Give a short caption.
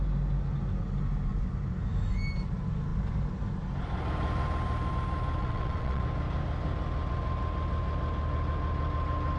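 Diesel semi truck pulling a grain hopper trailer, its engine running with a heavy low rumble.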